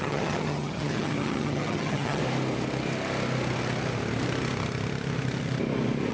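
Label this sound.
ATV engine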